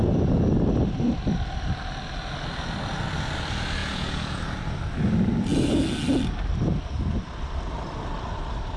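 Steady low rumble of wind buffeting an action camera's microphone while cycling, with a brief high hiss about five and a half seconds in.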